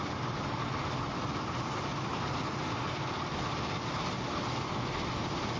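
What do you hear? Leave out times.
CLAAS Mega 204 combine harvester running as it cuts and threshes wheat: a steady diesel engine note under the even rush of the threshing machinery.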